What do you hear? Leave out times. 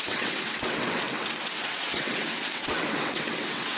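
Aerial fireworks going off in quick succession.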